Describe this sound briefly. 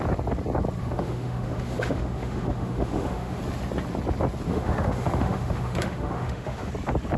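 Strong wind buffeting the microphone on a sailboat's deck, over a low rumble, while choppy waves slap and spray against the bow in quick irregular splashes.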